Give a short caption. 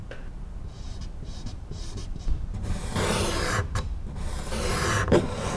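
Charcoal scraping across medium-surface drawing paper in strokes.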